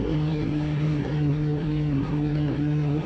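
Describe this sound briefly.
Hustler Surfer Pro stand-on mower's engine running steadily while mowing grass, with a fast pulsing beat.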